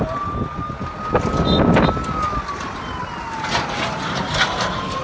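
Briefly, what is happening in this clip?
A siren wailing on one tone that slowly rises, falls and rises again in pitch.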